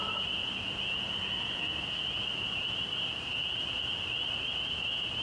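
A steady, high-pitched, wavering trill from a wetland chorus runs on, with two short sharp calls near the start.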